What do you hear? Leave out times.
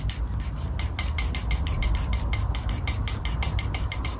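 Metal palette knife scraping and spreading thick paint across a smooth surface.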